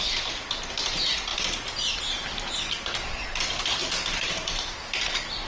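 Typing on a computer keyboard: a run of quick, light keystrokes.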